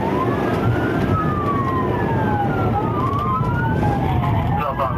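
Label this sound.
police siren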